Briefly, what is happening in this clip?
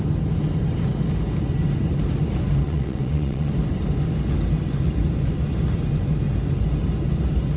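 Boeing 747 takeoff roll heard from inside the cabin.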